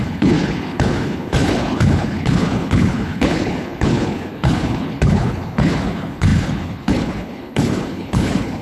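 Saber blade striking a hanging heavy punching bag in a steady series of sharp thuds, about two a second, each cut bouncing back off the bag.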